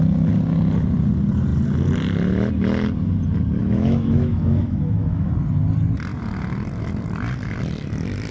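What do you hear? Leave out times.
Quad bike (ATV) engines running and revving.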